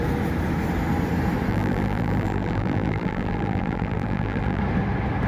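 Steady road and engine noise inside a moving car's cabin, a continuous low rumble with no breaks.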